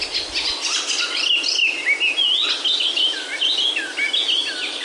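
Small birds chirping: a busy run of short up-and-down chirps over a faint hiss.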